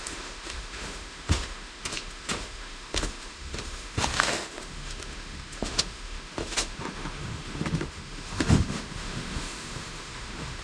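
Steady hiss of light rain, with scattered rustles and knocks of plastic bags and camping gear being handled and packed.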